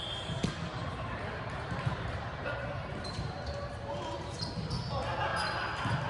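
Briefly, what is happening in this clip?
Echoing sports-hall sound of indoor volleyball play: sharp knocks of volleyballs being hit and bouncing on the hardwood court.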